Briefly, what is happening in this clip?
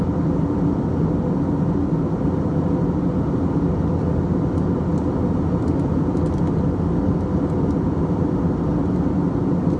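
Steady cabin noise of an Airbus A321-231 in flight, heard at a window seat: the drone of its IAE V2500 turbofans and rushing air, with a low hum and a few steady tones.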